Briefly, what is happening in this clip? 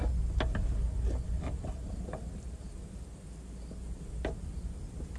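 Metal tools prying at the seam of a Mitsubishi DCT470 dual-clutch transmission casing.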